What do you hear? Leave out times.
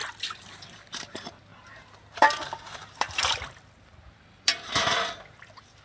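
Water pouring, splashing and sloshing in a metal basin as raw fish steaks are tipped in and rubbed clean by hand, with a few sharp knocks of the steel bowls against each other.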